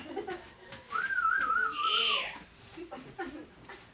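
A person whistling a short wavering phrase for about a second and a half, starting about a second in, with faint voices around it.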